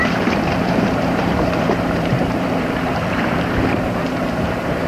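Wind rushing over the microphone, with a steady low drone from a distant speedboat's engine running flat out across the water.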